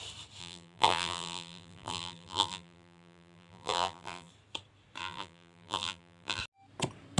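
Scraping and rustling as ingredients are moved into a stone mortar, then, about six and a half seconds in, a stone pestle starts pounding salt and ginger in the stone mortar with sharp, regular knocks about three a second.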